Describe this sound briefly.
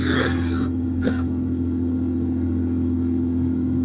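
Steady engine and road drone inside a car cruising at highway speed, with a low steady hum. It slowly grows louder over the stretch.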